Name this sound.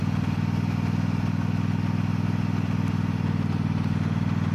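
lawn mower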